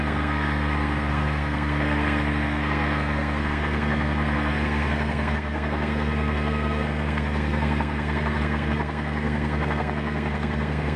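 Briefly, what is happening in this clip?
Bell 47 G2 helicopter's six-cylinder Lycoming piston engine and rotor running steadily on the ground, an even drone at a constant pitch.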